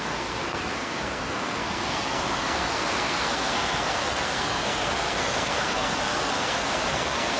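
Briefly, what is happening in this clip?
Steady rush of whitewater on the Sol Duc River tumbling over rocks.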